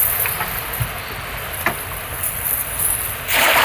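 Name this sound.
cast net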